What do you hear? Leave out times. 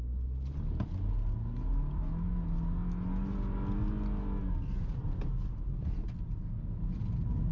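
BMW 320i (F30) turbocharged four-cylinder engine heard from inside the cabin under hard throttle.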